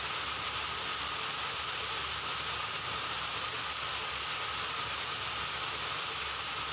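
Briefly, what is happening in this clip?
Sugar-powder grinding machine running under load, grinding sugar into powder: a loud, steady hiss with a high, even whine running through it.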